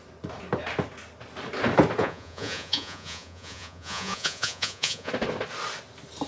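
A knife cutting a loaf of bread on a wooden cutting board: rasping sawing strokes and sharp knocks of the blade and bread on the board, with a quick run of strokes about four to five seconds in.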